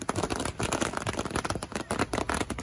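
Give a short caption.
Firecrackers and fireworks packed into a burning Ravana effigy's bamboo frame going off in a dense, unbroken barrage of cracks and bangs.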